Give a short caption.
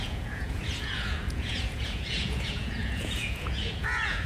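Birds calling.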